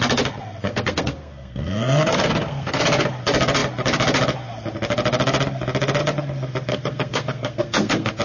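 A modified car's engine and exhaust being revved in short blips over a steady idle, with loud sharp bangs from the tailpipe. A quicker rattle of pops comes in the last couple of seconds.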